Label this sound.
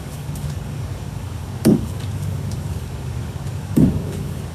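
lacrosse ball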